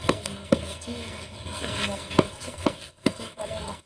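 Metal spatula knocking against a large wok while thick biko sticky rice is being stirred: about five sharp, irregular clacks.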